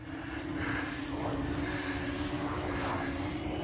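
Racing quadcopter's small electric motors giving a steady hum, two close tones held level over a light hiss, growing a little louder after the first half second.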